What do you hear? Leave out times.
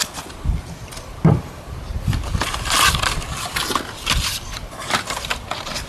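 Cardboard box flaps and crumpled brown packing paper being pulled open and moved by hand: irregular crinkling and rustling with a few knocks.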